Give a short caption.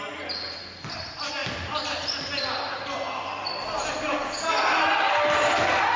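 A basketball bouncing on a hardwood gym floor during play, with players' indistinct voices calling out, all carried on the reverberation of a large gymnasium.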